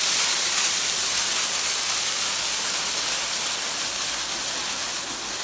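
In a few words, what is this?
waterfall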